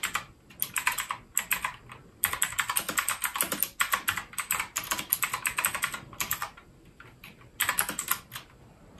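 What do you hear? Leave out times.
Typing on a Leobog K21 mechanical keyboard with clicky blue switches.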